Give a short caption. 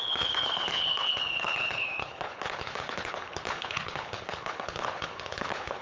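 Fireworks display going off: a continuous barrage of bangs and crackling, with heavier booms now and then.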